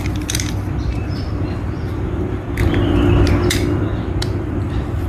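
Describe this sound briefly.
Small sharp clicks and faint scraping of a utility knife blade working at the back of an air-conditioner remote's LCD panel, to pry off its backing.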